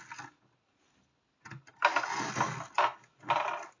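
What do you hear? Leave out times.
Handling noise.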